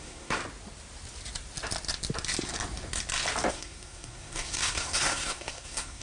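Foil wrapper of a trading-card pack torn open by hand: faint crinkling and tearing in two spells, about one and a half to three and a half seconds in and again about four and a half seconds in.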